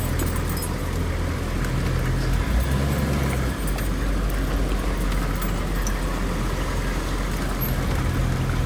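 Hummer H1's engine running at low speed, a steady low rumble whose pitch shifts briefly about three seconds in.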